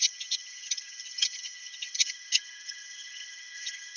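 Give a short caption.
Many quick, sharp metallic clicks, clinks and rattles of hex keys, screws and aluminium rails as a 3018 Pro desktop CNC router frame is taken apart by hand. The sound is thin and tinny with nothing low in it, over a faint high steady whine.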